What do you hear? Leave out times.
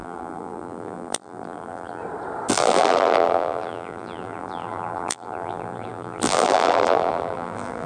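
Rock River Arms LAR-15 AR-15 rifle fired semi-automatically at a steady, unhurried pace.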